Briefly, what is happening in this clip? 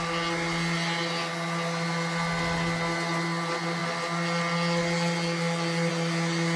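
Hitachi electric sheet sander running steadily, its 100-grit paper pressed against a pitted fog light lens to grind off the damaged top layer.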